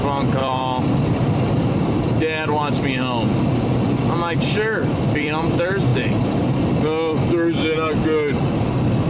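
A man's voice talking in spells over the steady road and engine rumble inside a moving car's cabin at highway speed.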